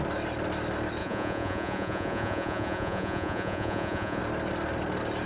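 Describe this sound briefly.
YN30A petrol rock drill running continuously, its two-stroke engine driving the hammering drill steel into rock.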